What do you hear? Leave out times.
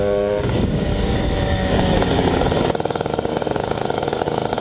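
Honda CR125 two-stroke single-cylinder engine of a shifter kart pulling hard through the gears, its pitch climbing and dropping back with each upshift.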